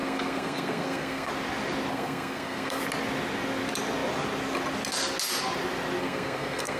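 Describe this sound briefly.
Scattered metal clinks and knocks from hydraulic pump parts being handled on a workbench and a pump compensator being set in a steel bench vise, over a steady low hum.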